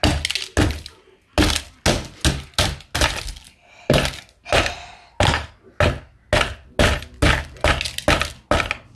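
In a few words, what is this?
hammer on ice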